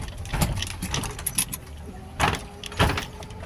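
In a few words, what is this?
golf cart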